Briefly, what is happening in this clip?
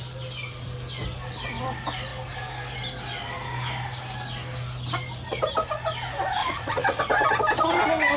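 A rooster and hens clucking and calling.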